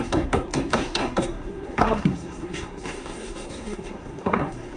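A hand tool scraping and tapping on a fresh stick weld in mild steel, cleaning off the slag. Quick strokes, about seven a second, for the first second and a half, then two louder single knocks.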